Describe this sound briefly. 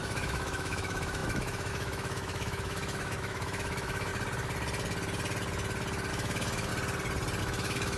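Engine of a motorized bamboo outrigger boat (bangka) running steadily and loudly.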